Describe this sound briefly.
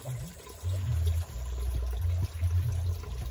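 Shallow stream water sloshing and trickling as a wooden stick is worked in it. Underneath is an uneven low rumble that comes and goes.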